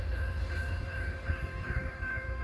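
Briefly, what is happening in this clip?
Freight train of autorack cars rolling through a grade crossing, a low rumble of wheels on rail, with the crossing bell ringing steadily throughout.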